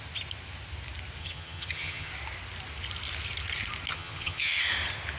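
Light wind buffeting the microphone as a steady low rumble, with faint scattered bird chirps. A short, louder soft rush comes about four and a half seconds in.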